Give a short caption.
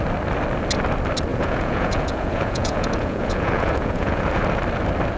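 Steady rush of airflow over a keychain camera riding on a Radian powered glider in flight, loud and even.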